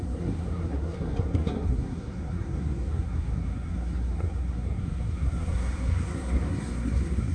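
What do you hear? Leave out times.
Cat 323GC excavator's diesel engine running steadily under load with its hydraulics working, a deep continuous rumble with a few light knocks from the machine.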